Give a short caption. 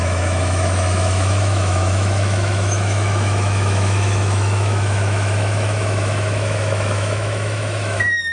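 Komatsu D51P crawler bulldozer's diesel engine running steadily under load as it pushes earth.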